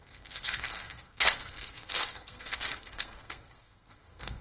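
Foil wrapper of a Donruss basketball trading-card pack being torn open and crinkled, in a run of crackling rips with the sharpest about one and a half and two seconds in.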